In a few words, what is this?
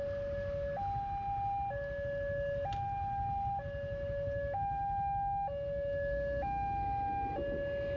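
crossing alarm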